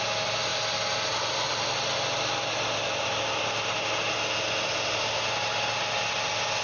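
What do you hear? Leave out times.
Mist coolant sprayer hissing steadily while a carbide end mill cuts under CNC control.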